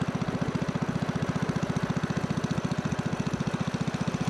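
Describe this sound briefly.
Small boat engine running steadily with an even, rapid pulse.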